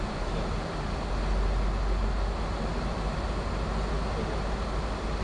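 Steady rushing cockpit noise of a Boeing 737-800 in flight, airflow and system hum with a deep rumble underneath that swells for a second or two near the middle.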